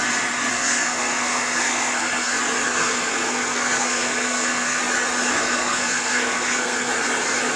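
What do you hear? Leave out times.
Handheld hair dryer running steadily, a constant rush of air over a low motor hum, used to blow-dry a long-haired cat's fur.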